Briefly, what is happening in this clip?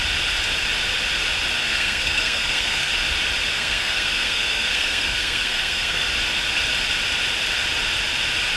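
Mountain stream water rushing over rocks: a steady, even hiss with a low rumble underneath.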